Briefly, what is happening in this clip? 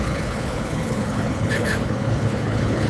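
Road traffic: motorcycles, a bus and trucks running past with a steady engine drone.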